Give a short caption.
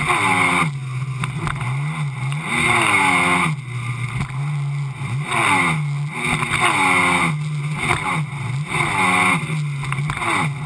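Sea-Doo personal watercraft engine running hard at speed, its pitch rising and falling over and over, with rushing water and spray.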